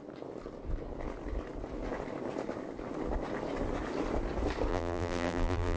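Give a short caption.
Wind rumbling on the microphone.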